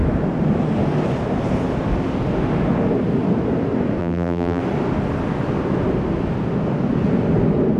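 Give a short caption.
Jet engines of a Boeing 737 airliner climbing away on a go-around, a steady, loud rumbling roar with wind on the microphone.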